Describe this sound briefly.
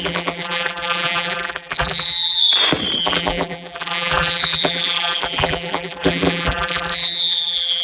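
Fireworks display.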